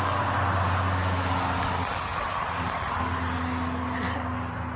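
A vehicle engine humming steadily, under a faint outdoor noise, a little quieter after a couple of seconds.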